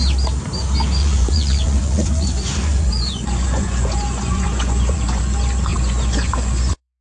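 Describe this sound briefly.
Birds calling, most likely poultry: many short, high chirps falling in pitch.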